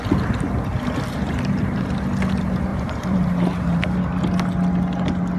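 Kayak moving across open water: a low rumble of water and wind on the microphone, with a few faint ticks and a steady low hum that is clearest through the middle.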